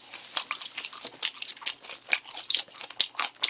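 A man biting into and chewing a piece of sauced chicken close to the microphone: irregular sharp crunches and mouth clicks, a few a second.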